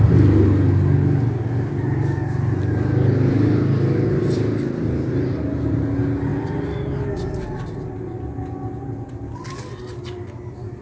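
A low engine rumble, loudest at the start and fading steadily away, like a motor vehicle moving off into the distance.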